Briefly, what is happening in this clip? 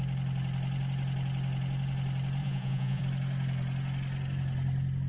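1953 MG TD Mark II's 1250 cc XPAG four-cylinder engine starting from cold.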